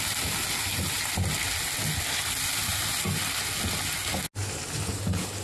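Ground onion-coconut masala paste frying in oil in a nonstick kadai, a steady sizzle, with a spatula stirring and scraping across the pan a few times. The masala is roasting to the stage where the oil separates at the sides. The sound cuts out for an instant near the end.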